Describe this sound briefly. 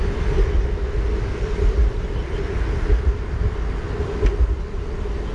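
Wind buffeting the microphone of a rider on a moving bicycle: a rough, fluctuating rumble with a steady hum running underneath.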